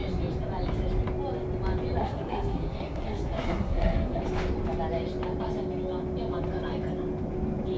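Cabin noise of a VDL Citea SLE-129 electric bus under way: a low road rumble with a steady hum held at one pitch, and scattered light clicks and rattles.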